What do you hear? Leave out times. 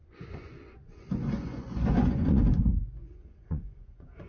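Plastic terrarium boxes and their vented lids being handled and shifted.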